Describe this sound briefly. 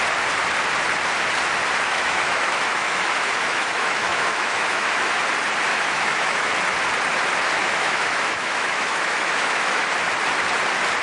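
Large concert-hall audience applauding, a steady unbroken wash of clapping.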